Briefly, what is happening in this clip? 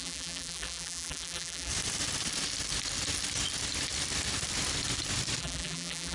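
Oil sizzling steadily under a corn-and-vegetable fritter in a nonstick pan, with a few short spatula scrapes and taps.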